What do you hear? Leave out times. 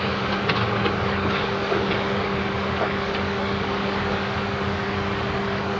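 Steady mechanical drone with a constant hum, broken by a few sharp knocks.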